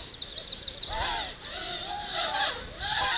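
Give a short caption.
Micro quadcopter's 1103 brushless motors and props whining in flight, the pitch swinging up and down as the throttle is punched and let off.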